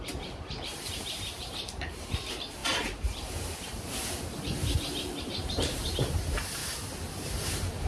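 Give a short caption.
Loose hay rustling in repeated soft swishes as it is forked and tossed across a shed floor, with a few short, sharp bird chirps between.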